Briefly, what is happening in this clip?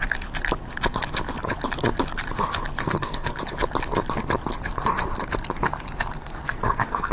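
French bulldog eating raw ground beef, organ meat and tripe from a bowl: steady chewing and licking.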